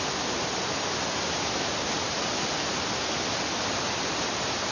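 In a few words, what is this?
stream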